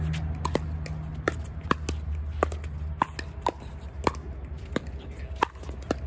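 Pickleball paddles striking the hard plastic ball and the ball bouncing: a run of sharp pops, about two a second and uneven, over a low rumble that fades about halfway through.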